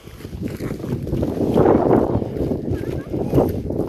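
Wind buffeting a phone's microphone outdoors, a low, uneven rumble that swells in the middle.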